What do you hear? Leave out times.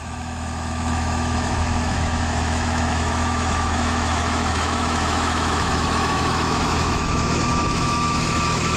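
Farmtrac 60 tractor's three-cylinder diesel engine running while it drives a GS rotavator through dry soil.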